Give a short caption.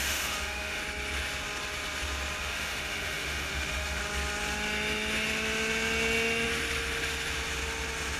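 Yamaha XJ6 motorcycle's inline-four engine running at highway speed under heavy wind noise on the microphone. The engine note holds steady.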